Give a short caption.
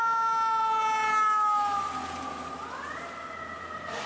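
Fire truck's mechanical siren, on a 2009 Seagrave Marauder pumper running as FDNY Squad 18's spare, winding down slowly in pitch.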